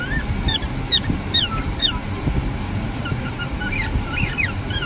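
Cockatiel chirping and whistling: a string of short calls, many sweeping down in pitch, with a few rising whistles, over a low steady rumble.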